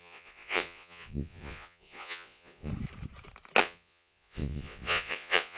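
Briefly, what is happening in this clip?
Cardboard shipping box being beaten with a snapback cap and torn open by hand.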